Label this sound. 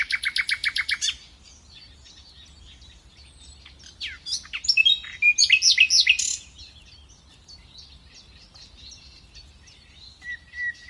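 bird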